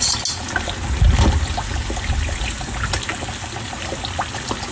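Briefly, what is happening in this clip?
Cassava and taro cakes deep-frying in a stainless steel pot of oil, a steady sizzle that is sparse now that the cakes are done and crisp. Metal tongs give a few sharp clicks and a dull knock against the pot as the cakes are lifted out.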